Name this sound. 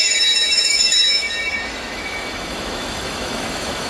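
bell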